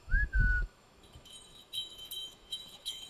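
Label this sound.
dog tags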